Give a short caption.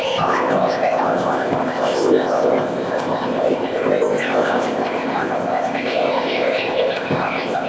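Crowd of spectators chattering: many voices talking over one another at a steady level, no single voice standing out.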